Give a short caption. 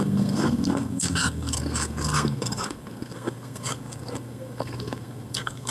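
Soft blended ice, pressed into small chunks, being bitten and chewed: irregular runs of crisp, wet crunches.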